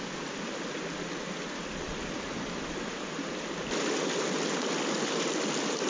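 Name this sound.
creek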